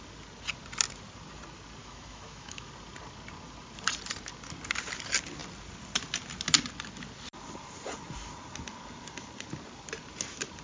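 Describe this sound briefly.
Hands handling small plastic parts: scattered clicks and rustles from feeder-wire connectors being plugged into a model-railway power pack and from an N-gauge car being picked up.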